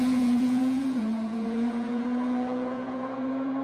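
A Top Fuel nitro-burning drag motorcycle engine running loud at full throttle as the bike pulls away down the strip. Its single engine note sags slowly in pitch, drops sharply in a step about a second in, then holds steady.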